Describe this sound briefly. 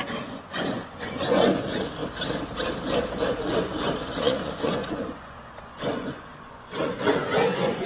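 Traxxas X-Maxx RC monster truck, running its stock motor on a Max6 speed controller, driving hard over loose dirt and pine straw.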